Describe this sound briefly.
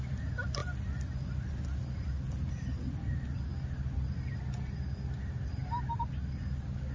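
Outdoor ambience: a steady low rumble and a thin, steady high-pitched whine.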